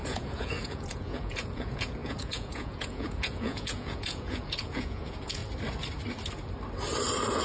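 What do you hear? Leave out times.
Close-up eating sounds of a man chewing hotpot food: many small wet mouth clicks and smacks throughout.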